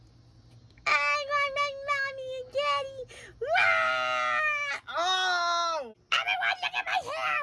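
A high-pitched voice wailing and screaming without words, in several long, drawn-out cries that rise and fall. It starts about half a second in, and the loudest cry comes about three and a half seconds in.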